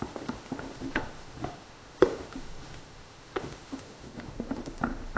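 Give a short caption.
Silicone-coated balloon whisk mixing meringue into egg-yolk batter in a glass bowl: soft, quick taps and squishy strokes.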